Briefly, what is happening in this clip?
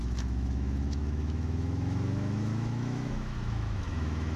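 Subaru WRX hatchback's turbocharged flat-four heard at the exhaust tips under light-load cold acceleration.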